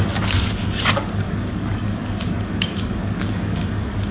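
Kitchen knife cutting and scraping through a raw mackerel on a plastic cutting board: a run of short sharp clicks and scrapes, busiest and loudest in the first second or so, then sparser.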